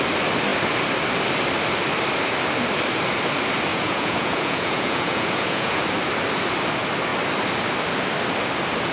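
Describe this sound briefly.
Ocean surf, a steady, even rush of waves breaking on the shore.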